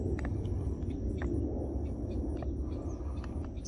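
Outdoor ambience: a steady low rumble on the microphone under a thin, steady high insect drone, with a few short sharp clicks.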